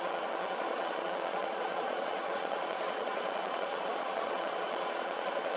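Metal lathe running steadily during a thread-cutting pass on a long steel screw: a constant hum and gear whine from the headstock and feed gearing, with no starts or stops.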